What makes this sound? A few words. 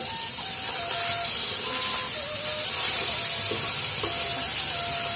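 frying fish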